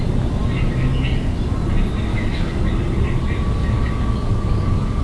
Jardin des Plantes, Caen, France - Here and there at the same place.
Inside the botanical garden, trying to be alone, recorded with the eyes closed.